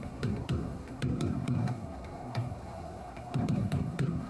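Stylus tapping and clicking against an interactive whiteboard's screen during handwriting: about ten faint, irregular taps, over a faint steady hum.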